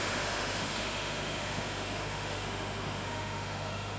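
T-40AP tractor's air-cooled four-cylinder diesel running steadily at close range as it tows a rail drag over ploughed soil.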